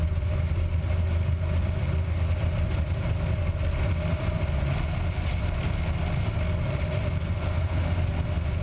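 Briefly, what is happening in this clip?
Kitfox light aircraft's engine and propeller running steadily in flight, a constant low drone with no change in power.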